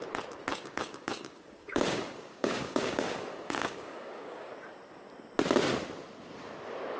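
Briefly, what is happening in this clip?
Fireworks battery firing 30 mm shots with flash-report bangs.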